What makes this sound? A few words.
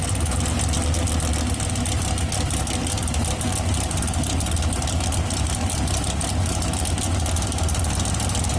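race car engine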